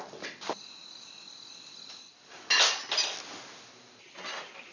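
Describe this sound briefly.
Ceramic plates and dishes clinking and clattering.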